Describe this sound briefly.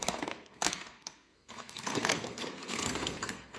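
Crinkly plastic packaging handled and rustled.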